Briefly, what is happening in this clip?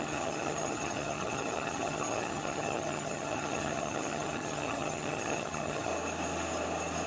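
Truck-mounted borewell drilling rig running steadily while it drills, with water and cuttings spraying out of the borehole around the drill pipe.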